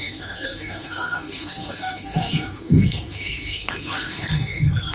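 Dry yeast granules pouring from a packet into warm milk in a plastic jug: a soft, grainy hiss that stops about three and a half seconds in. A dull thump and a few light knocks follow as the packet is put aside.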